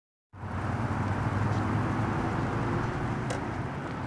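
Steady outdoor background rumble and hiss, cut off by a brief dead-silent gap about half a second in, then returning and fading away near the end.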